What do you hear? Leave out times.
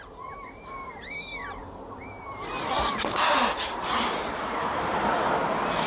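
Black cat meowing loudly: several long calls that fall in pitch.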